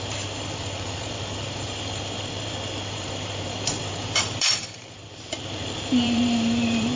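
Pot of water bubbling at the boil while a metal mesh strainer, lifting cooked glass noodles, knocks against the steel pot's rim a few times about three and a half to four and a half seconds in. A low steady hum joins in for the last second or so.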